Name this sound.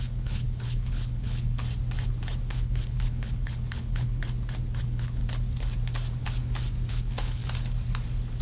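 paintbrush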